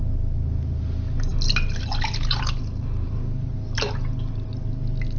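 Water and milk poured from small tea glasses into a stainless steel cezve: a splashing pour lasting about a second, then one sharp tap about three and a half seconds in.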